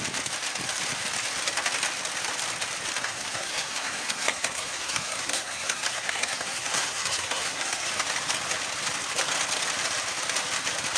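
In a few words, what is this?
rain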